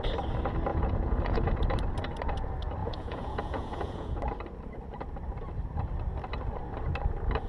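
Wind buffeting the camera's microphone as a heavy, uneven rumble, with many scattered clicks and rattles over it.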